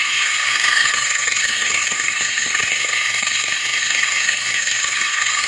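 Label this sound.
milking machine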